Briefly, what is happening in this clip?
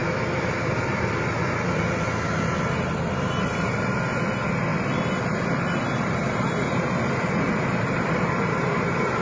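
Zoomlion mini combine harvester's diesel engine and threshing machinery running steadily under load as it cuts rice.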